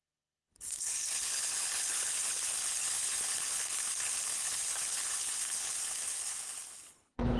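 Skirt steak sizzling on a hot charcoal grill: a steady, hissy sizzle that starts about a second in, has a faint pop or two, and fades out near the end.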